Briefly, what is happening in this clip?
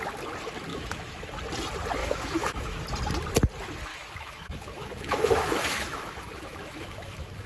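Jacuzzi water churning and lapping as people move in it, over a steady low rumble.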